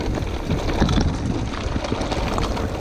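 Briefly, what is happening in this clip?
Mountain bike riding down a grassy, stony singletrack: wind rushing over the microphone, with the tyres rolling and the bike rattling in many small clicks and knocks.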